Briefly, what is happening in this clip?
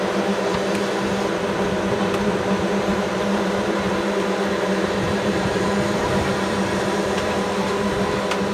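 Slipform concrete paver running as it creeps forward extruding a concrete slab: a steady machine drone with a constant low hum that does not change.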